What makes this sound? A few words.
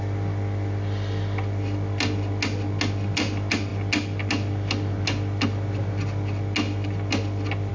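electrical hum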